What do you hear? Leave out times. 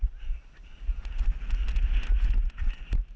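Quick irregular footsteps of a tennis player running on a hard court, picked up by a head-mounted camera along with heavy low rumble from the wearer's movement and wind on the microphone.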